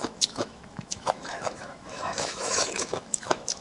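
Close-miked chewing of crisp pickled bamboo shoot shreds: a run of short, irregular crunches.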